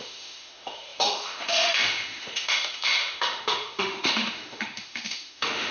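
Aluminium pressure cooker lid being fitted and locked onto the pot: a quick run of metal clanks and scrapes with a ringing edge, starting about a second in.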